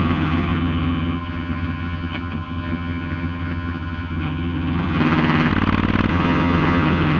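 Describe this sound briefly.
Yamaha XT1200Z Super Ténéré parallel-twin engine through a LeoVince slip-on exhaust with its dB-killer fitted, heard from the tail of the bike while riding uphill.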